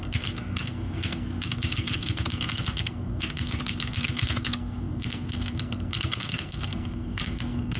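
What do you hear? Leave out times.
Typing on a Vortex Core compact mechanical keyboard with clicky Cherry MX Blue switches: quick runs of keystrokes broken by short pauses.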